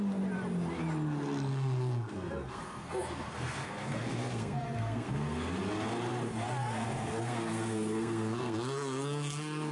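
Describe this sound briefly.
Renault Clio rally car's engine revving hard, its pitch climbing through the gears and falling away again and again as it brakes and accelerates out of tight corners, with tyres skidding as the car slides.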